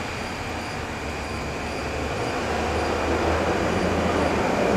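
SEPTA Silverliner IV electric commuter train approaching, its rumble growing steadily louder, with a low steady hum joining near the end.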